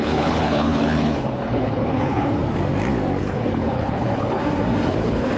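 Sidecar motocross outfits racing, several engines revving hard together and shifting pitch as the riders work the throttle.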